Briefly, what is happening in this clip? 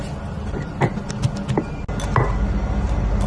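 A metal spoon clinking and tapping against a stone mortar as salad is mixed in it: a scatter of sharp clicks and knocks, some briefly ringing.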